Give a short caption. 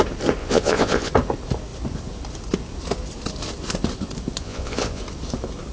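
Cardboard shipping box being cut open and handled: a knife slitting the packing tape, with the cardboard flaps and a paper flyer moved about. Scattered sharp clicks and scrapes.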